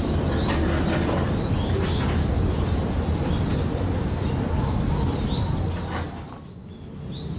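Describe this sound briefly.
Background ambience of small birds chirping over a steady hiss of noise.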